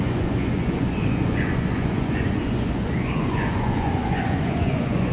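Recorded forest soundscape played over loudspeakers: scattered bird chirps and one long falling call midway, over a steady low rumble.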